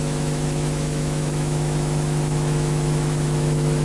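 Steady low electrical hum with a faint hiss on an old videotape sound track.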